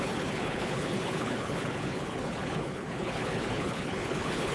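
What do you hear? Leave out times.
Steady rain falling, a dense even hiss with no breaks.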